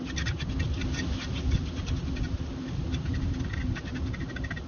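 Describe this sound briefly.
A hand tool scraping and tapping irregularly on wet concrete as a floor patch is feathered and levelled, over a steady low hum.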